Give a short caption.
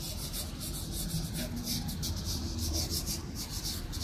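A hand rubbing soft pastel into paper to blend it: runs of quick, dry, scratchy strokes in bursts with short pauses.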